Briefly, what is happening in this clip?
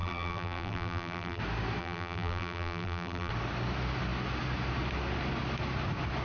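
Diesel engines of John Deere backhoe loaders running steadily under load, with a reverse alarm beeping in three separate stretches as a machine backs up.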